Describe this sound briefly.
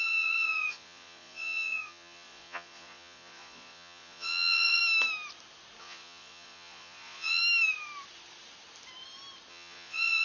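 Young kittens crying.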